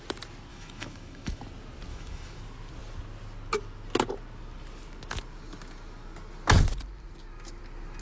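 A Kia car's door shutting with one heavy thump about six and a half seconds in. Before it come scattered knocks and clicks of a phone being handled, over a low steady hum.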